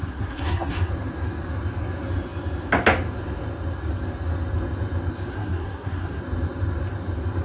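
Kitchenware clinking as rice noodles are tipped from a bowl into a stainless steel saucepan of broth: two light clinks about a second in and one sharper knock about three seconds in, over a steady low hum.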